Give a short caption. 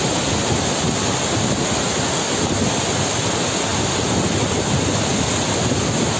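Steady rush of whitewater tumbling over the rocks of a stream below a waterfall.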